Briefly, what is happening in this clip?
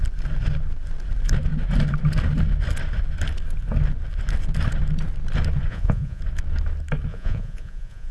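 Wind buffeting a GoPro's microphone.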